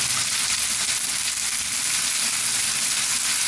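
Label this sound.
frying food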